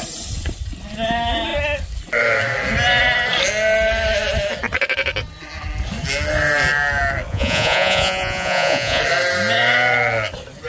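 A flock of sheep and goats bleating, many calls following and overlapping one another without a break, with one rapidly quavering bleat around the middle.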